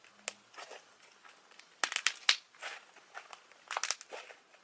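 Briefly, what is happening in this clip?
Fluffy slime being poked, pressed and stretched by fingers, giving irregular sticky crackles and small pops as air pockets burst.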